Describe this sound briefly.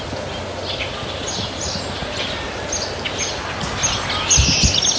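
Small birds chirping and trilling on and off, over a faint steady low rumble.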